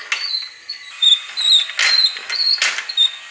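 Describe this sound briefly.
Marbles rolling and clacking along a plastic marble-run track.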